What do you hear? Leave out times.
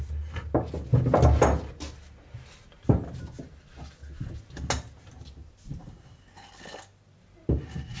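Metal bar clamps knocking and clattering against a glued wooden handle blank and a wooden workbench as they are handled.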